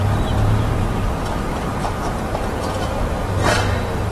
Finch Park, Lake St., Arcadia, MI, USA - Noon Chimes (Trinity Lutheran Church)
At Finch Park, near the tennis courts, the noon chimes are heard from about a block and a half away. A west wind continues to keep the air temperature relatively low on this early spring Sunday. The township's handyman, with a shovel, tidies up the edges of a sidewalk across the street. Stereo mic (Audio-Technica, AT-822), recorded via Sony MD (MZ-NF810, pre-amp) and Tascam DR-60DmkII.